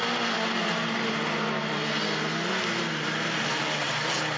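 Engines of several standard-class autocross cars running at race speed: a steady drone with overlapping engine notes whose pitch wanders slightly up and down.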